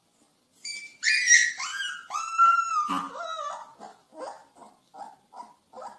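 Young puppies whining: a run of high cries, each a little lower than the last, then a string of short, soft whimpers, two or three a second.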